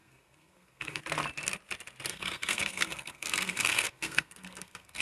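Clear plastic packaging bag crinkling and rustling as earbuds are handled and pulled out of it, a dense crackle starting about a second in and tailing off into a few scattered crackles near the end.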